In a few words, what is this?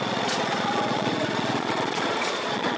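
engine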